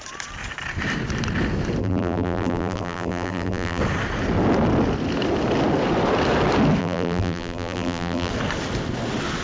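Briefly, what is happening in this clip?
Wind buffeting the microphone of a handheld camera carried by a skier going down a piste: a loud low rumble that swells and eases several times.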